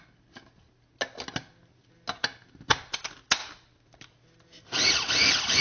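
A series of sharp plastic clicks and knocks from the food processor's lid and bowl being handled, then, near the end, the food processor's motor starts and runs loudly in a pulse, its blade chopping the thick spring onion pesto.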